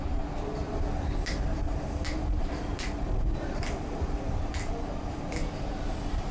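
A series of about seven sharp clicks, most a little under a second apart in a fairly even rhythm, over a low room rumble.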